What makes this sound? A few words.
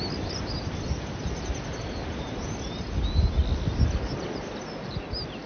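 wind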